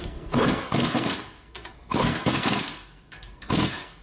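A handheld power wrench runs in three short bursts of fast rattling, about a second and a half apart, as it runs down and tightens the lower ball joint nuts and bolt on a car's front suspension.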